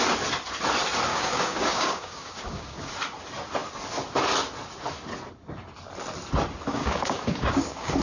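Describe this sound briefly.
Off-camera kitchen handling sounds.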